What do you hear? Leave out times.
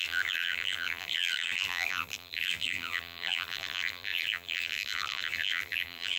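Budgerigars chattering.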